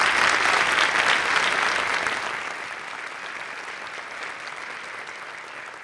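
Studio audience applauding, loudest at first and then gradually dying away.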